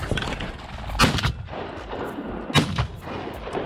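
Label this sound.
shotgun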